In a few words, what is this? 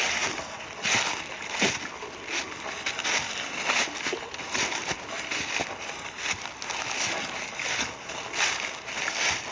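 footsteps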